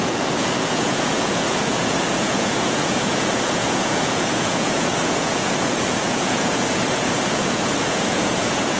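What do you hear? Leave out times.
Mountain stream rushing in cascades and small waterfalls over boulders: a steady, unbroken rush of white water.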